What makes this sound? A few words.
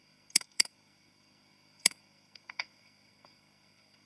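computer mouse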